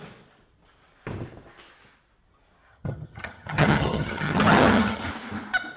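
A plastic bucket of wet paper pulp thunks as it is handled, then about three seconds in the pulp sloshes out of the bucket in a loud, wet splash over the person tipping it. This is followed by a high shriek that turns into laughter near the end.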